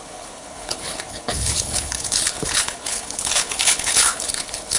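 A trading-card pack's foil wrapper being torn open and crinkled by hand: a run of crackling and tearing that starts about one and a half seconds in and peaks a little before the end.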